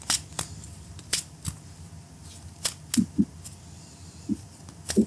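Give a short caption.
Sleeved Magic: The Gathering cards being shuffled and handled.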